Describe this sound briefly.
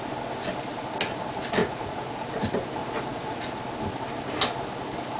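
Small, irregular metal clicks and taps as a hex key turns the clamping screws that hold a boring bar in a four-way lathe tool post.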